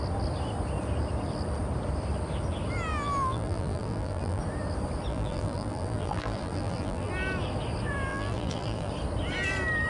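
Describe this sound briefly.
Domestic cats meowing on and off: a series of short, falling meows.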